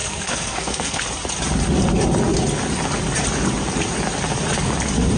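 Heavy rain falling steadily on roofs and wet paving, with close drips ticking. A low rumble swells about one and a half seconds in and again near the end.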